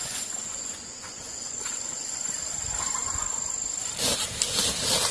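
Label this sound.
insect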